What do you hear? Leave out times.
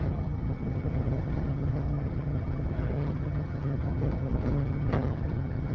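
Train running along the rails: a steady low rumble of wheels on track.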